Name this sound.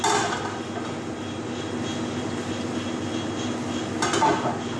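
cookware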